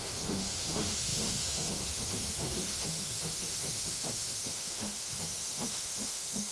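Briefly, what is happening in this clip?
Double-headed steam locomotives, an AC16 and a PB15, pulling away.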